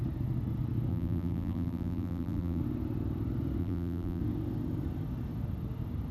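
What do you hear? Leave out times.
Motorcycle engines.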